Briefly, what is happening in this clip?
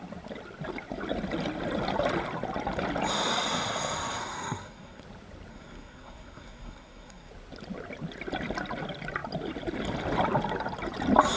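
Scuba diver breathing through a regulator underwater.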